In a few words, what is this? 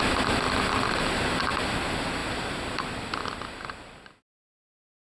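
room tone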